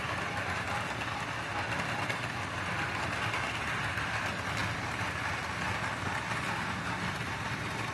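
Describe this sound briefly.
HO scale model trains running on the layout.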